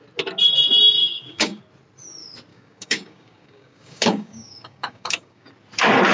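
Sonalika DI 35 tractor's three-cylinder diesel engine cranking and starting about five and a half seconds in, then running loudly. Before it come a few knocks and clicks and a short high-pitched buzz about half a second in.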